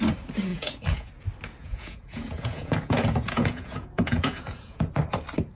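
Plastic knocks and clicks from a food dehydrator's stacked trays and housing being handled and set in place, with a cluster of sharp knocks in the second half.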